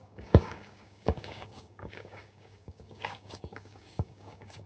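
A hand mashing and kneading boiled potato filling with chopped onion and spices in a bowl: soft squishing with a few irregular dull thumps, the loudest about half a second in.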